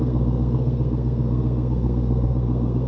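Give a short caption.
2016 Dodge Challenger SRT Hellcat's supercharged 6.2-litre HEMI V8 idling steadily through its stock exhaust, still warming up after a cold start.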